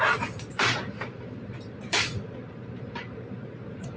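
Fine beading wire and a small metal end cap being handled between the fingers: a few light clicks and ticks, the two sharpest about a second and two seconds in.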